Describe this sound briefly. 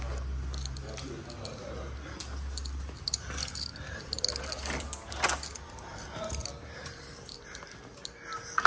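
Handling noise from a phone carried while filming.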